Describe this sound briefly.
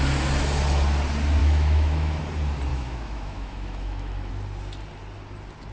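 A car passing on a wet street.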